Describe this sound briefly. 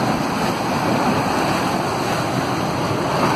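Steady rush of churning floodwater from an overflowing dam, waves slapping along the embankment wall, with some wind on the microphone.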